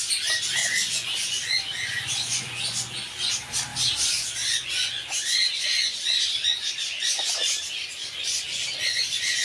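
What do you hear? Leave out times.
Many caged birds chirping together: a dense, unbroken chatter of short high calls.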